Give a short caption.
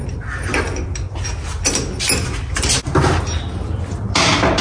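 Metal tools clinking and clanking as a puller is set up on the pinion flange of a Ford 9.75-inch rear differential: a string of sharp, irregular clicks.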